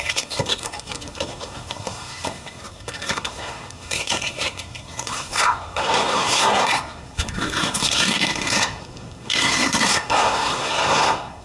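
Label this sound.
trowel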